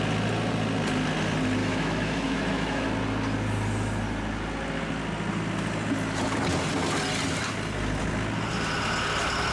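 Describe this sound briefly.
Doosan DX55W wheeled mini excavator's diesel engine running steadily under load, with its bucket scraping and knocking through broken bricks and rubble in irregular clatters.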